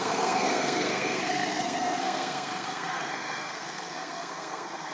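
A motor vehicle passing on the road, its engine and tyre noise swelling to its loudest about half a second in and then slowly fading.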